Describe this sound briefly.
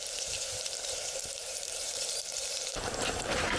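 Chopped vegetables frying with a faint, steady sizzle in a pot on a Trangia stove as they are stirred with a spatula.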